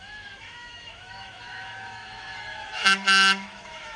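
A horn sounds twice about three seconds in: a brief toot, then a longer, steady, loud blast. Faint voices are heard underneath.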